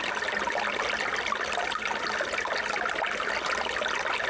I placed 2 Beyer lavaliers almost in the water of this tiny stream in a peaceful woodland. I cheated a little by placing a Foxes Glacier Mint by the mics to attract the bees. Recorded on a Mix Pre 3.
England, United Kingdom, 4 July 2019